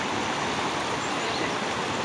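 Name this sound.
river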